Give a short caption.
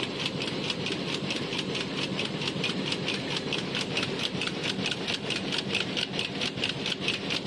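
Warp knitting machine for mesh vegetable bags running.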